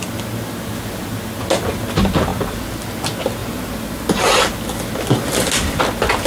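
Sealed cardboard trading-card box being handled and set on a table: faint scattered taps and knocks, with a short rustle about four seconds in.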